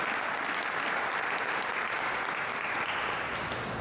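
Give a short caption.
Audience applauding.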